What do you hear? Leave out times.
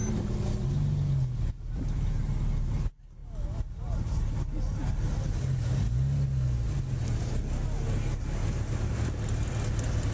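Car engine heard from inside the cabin during a hard autocross run, its note repeatedly climbing as it revs up and dropping away through the gear changes, with a couple of brief breaks in the sound.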